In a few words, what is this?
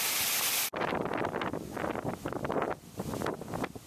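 rushing noise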